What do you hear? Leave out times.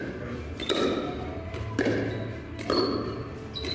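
Pickleball rally.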